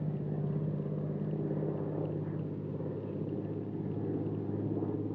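An engine running steadily, a low drone that holds level throughout.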